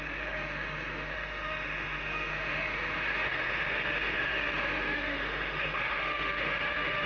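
A bus engine running steadily under a constant low electrical hum.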